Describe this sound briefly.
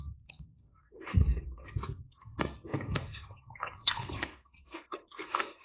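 Close-miked chewing of smoked chicken torn off by hand, with many irregular short clicks from the mouth and the meat.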